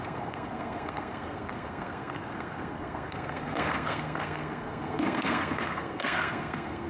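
Two bull moose sparring with locked antlers: four sharp antler clacks and scrapes come in the second half, the loudest near the end, over a low steady hum.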